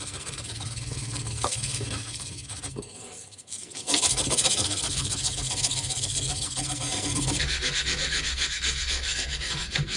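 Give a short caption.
800-grit sandpaper rubbed quickly back and forth by hand over dried filler on a pinball playfield, levelling it flush: a steady scratchy hiss that stops briefly a few times.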